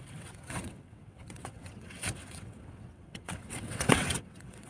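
Dry eucalyptus leaf litter crackling and rustling as a hand digs into it and pulls mushrooms out, in a few short bursts, the loudest cluster about four seconds in.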